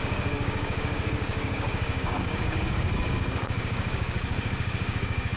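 Small motor scooter engine idling close by, a steady rapid low putter, with one sharp click a little before three and a half seconds in.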